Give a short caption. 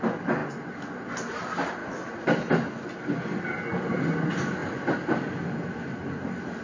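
209 series electric train running, heard from inside the front car: a steady rumble with sharp clacks of the wheels over rail joints and points at irregular intervals.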